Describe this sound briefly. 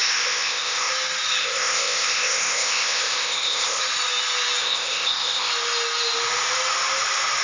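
Handheld electric sander pressed against a plywood ceiling, running without a break: a steady motor whine that wavers slightly in pitch under a hissing scratch of abrasive on wood.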